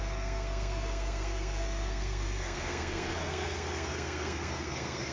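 Heavy diesel road-building machinery running steadily: an asphalt paver's engine with a deep steady hum, changing abruptly about two and a half seconds in to a tandem road roller's engine with a rapid pulsing low note.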